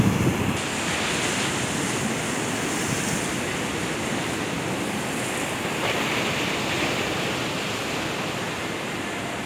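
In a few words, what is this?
ocean waves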